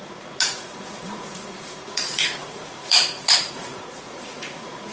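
Metal spoon clinking against a glass bowl while stirring mashed potato: about five sharp, separate clinks, the loudest a little past the middle.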